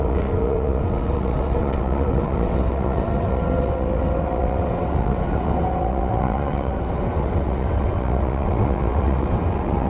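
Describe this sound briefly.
Meitetsu 3150 series electric train running, heard from inside the driver's cab: a steady rumble of wheels on rail with scattered clicks.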